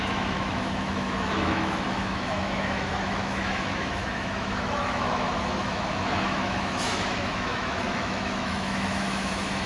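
Steady industrial machinery hum: a constant low tone over an even wash of mechanical noise, with a faint tick about seven seconds in.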